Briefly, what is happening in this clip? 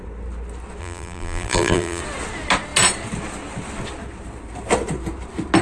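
Utensils clinking and knocking against a coated cooking pot as spices are added to raw chicken drumsticks.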